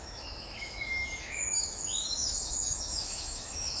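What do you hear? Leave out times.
Woodland birdsong: several small birds chirping and singing in overlapping phrases, over a steady low rumble, with a few sharp clicks.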